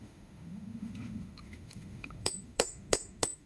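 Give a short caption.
Hammer blows on a chisel held against a copper strip on an anvil, cutting out a Thor's hammer pendant shape.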